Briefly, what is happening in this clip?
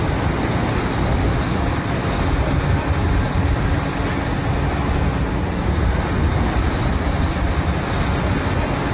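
Drilling rig machinery running with a steady, even drone and a faint high tone over it.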